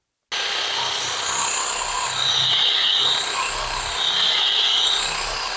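A cordless drill drives a Meguiar's dual-action polisher head, buffing polish into a golf cart windshield after compounding. It makes a steady whirring hiss that swells twice as the pad is pressed and worked across the surface, then cuts off suddenly.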